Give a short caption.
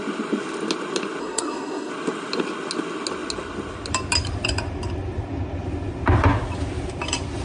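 Metal spoon and chopsticks clinking and tapping against a glass mixing bowl while shredded daikon is seasoned and tossed: scattered light clicks throughout.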